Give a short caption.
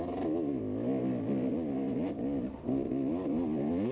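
Dirt bike engine revving up and falling back over and over as it is ridden round a race course, with frequent knocks and rattles mixed in.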